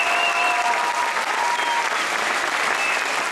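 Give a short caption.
An audience applauding in a large sports hall, with a few short high calls or whistles over the clapping. The applause slowly dies down.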